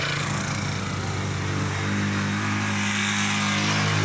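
Small motorcycle engine of a motorcycle-and-sidecar tricycle running under load as it climbs a steep road. It grows louder as it nears, and its note rises a little about halfway through.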